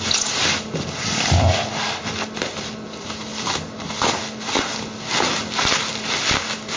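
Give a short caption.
Bubble wrap and plastic packaging crinkling and rustling as it is pulled off a flat part by hand.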